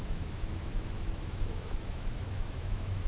Płonina, Płonina, Polska - Riuny Zamku Niesytno - Dźwięk zastygły w czasie.
Projekt „Dźwięk zastygły w czasie” jest twórczym poszukiwaniem w muzyce narzędzi do wydobycia i zmaterializowania dźwięku zaklętego w historii, krajobrazie, architekturze piastowskich zamków Dolnego Śląska. Projekt dofinansowany ze środków Ministerstwa Kultury i Dziedzictwa Narodowego.